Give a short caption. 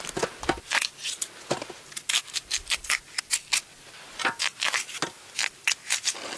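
Knife cutting raw red potatoes held in the hand.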